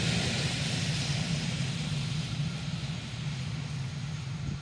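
Matterhorn Gotthard Bahn regional train running away on the rack-railway section. Its steady low rumble of wheels on rail fades as the last coach draws off.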